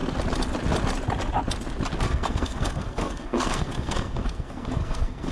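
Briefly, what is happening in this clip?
A downhill mountain bike rattling hard over a rough trail: a dense, irregular clatter of knocks and clicks from tyres striking rocks and roots, with chain and frame rattle, over a steady low rumble.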